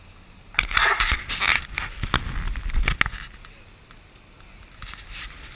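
Skis scraping and sliding over packed snow, with several sharp clacks. It starts about half a second in, lasts a couple of seconds, then settles to a faint hiss of gliding.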